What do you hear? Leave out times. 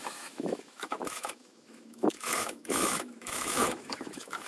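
Fabric and sewing gear being handled: faint, irregular rustles, scrapes and small clicks, with a couple of sharper clicks.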